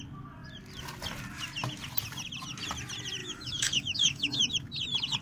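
Several young chicks peeping: a constant chorus of rapid, high, downward-sliding chirps. A few sharp clicks come through the middle.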